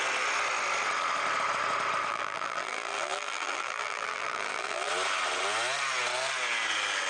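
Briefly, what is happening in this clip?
Gilera DNA's two-stroke engine, bored out to 70 cc with a Stage6 kit and sport exhaust, starts suddenly and runs steadily.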